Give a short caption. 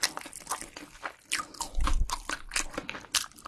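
Close-miked crunching and chewing as sauced Korean fried chicken (yangnyeom chicken) is bitten and eaten, a dense run of crisp crackles.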